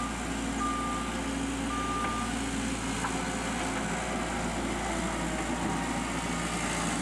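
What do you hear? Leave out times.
New Holland LS190 skid steer's diesel engine running steadily as the loader is driven about.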